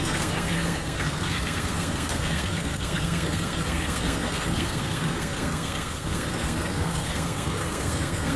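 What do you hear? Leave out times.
Mysore bonda batter balls deep-frying in a kadai of hot oil: a steady sizzle and bubbling, with a few sharp knocks.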